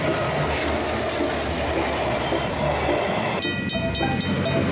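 A diesel train runs over a level crossing, a steady rumble with wheel clatter. About three and a half seconds in, the sound changes sharply to Griswold mechanical crossing bells striking rapidly and evenly, ringing as a freight train approaches.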